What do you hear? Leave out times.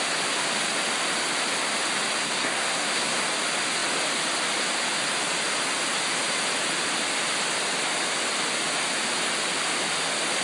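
Steady rushing of a waterfall and the shallow rocky stream below it, water pouring and splashing over boulders.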